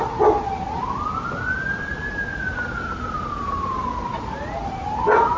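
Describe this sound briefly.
Wailing sirens of responding fire apparatus.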